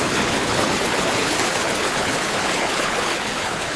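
A steady, even rushing noise like running water or rain, with no other sound over it.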